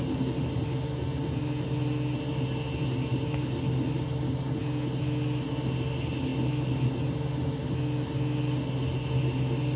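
Creality CR-10S 3D printer running a print: its cooling fans whir steadily while the stepper motors whine in short tones that start, stop and change pitch as the print head moves back and forth.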